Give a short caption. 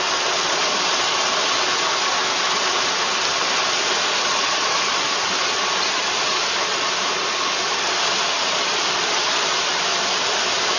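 Combine harvester running steadily while cutting rice: a constant engine hum under a broad mechanical hiss.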